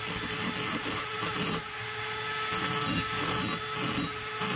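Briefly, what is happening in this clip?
Small handheld rotary grinder running with a steady whine while its bit grinds the transfer port inside an Echo CS-670 two-stroke chainsaw cylinder, in short, irregular scraping strokes as the bit is moved against the metal.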